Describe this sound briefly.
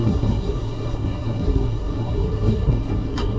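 Alstom LINT 54 diesel railcar heard from its cab, running gear and diesel engine rumbling as the train slows into a stop.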